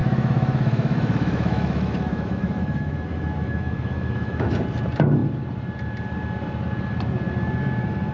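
Tractor diesel engine idling steadily, with a single sharp knock about five and a half seconds in.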